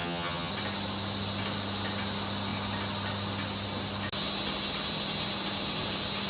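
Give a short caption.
Plastic netting extrusion line running: a steady machine hum under a constant high-pitched whine and an even mechanical hiss.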